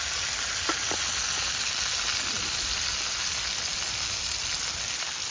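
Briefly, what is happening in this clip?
Beef steaks and garlic cloves searing in oil on a ridged grill pan, sizzling steadily.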